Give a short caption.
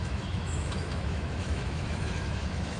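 Freight cars rolling past: covered hoppers, a gondola and coal hoppers, with steel wheels rumbling and clicking over the rail joints.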